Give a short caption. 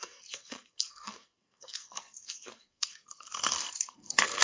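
Biting and chewing compacted ice that was frozen into bun shapes without added water: a dense run of short, crisp crunches.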